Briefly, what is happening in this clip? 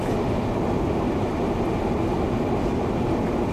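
Moscow metro escalator running while being ridden up its long incline: a steady mechanical rumble with a faint high whine.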